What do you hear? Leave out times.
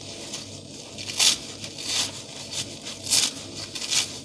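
Crispy soap-filled sponge being torn apart by hand.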